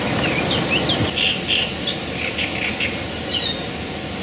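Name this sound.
bird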